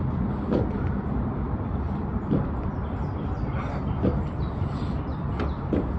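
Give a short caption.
Sneakers landing on a wooden deck during jumping jacks and jump exercises.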